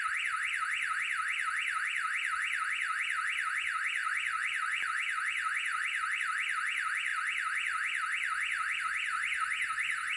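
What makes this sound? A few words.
car alarm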